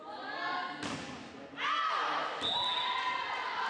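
A volleyball smacked by a hand about a second in, then spectators shouting and cheering loudly, echoing in the gym.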